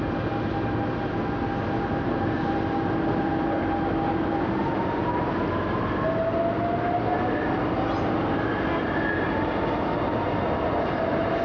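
Shanghai Metro Line 2 train running, heard from on board: a steady rumble of wheels on rail, with the whine of the electric traction motors. Several thin motor tones climb slowly in pitch in the second half as the train picks up speed.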